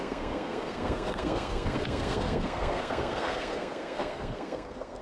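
Shallow rocky creek rushing over stones in a riffle, close to the microphone, with a low rumble of wind and handling on the microphone.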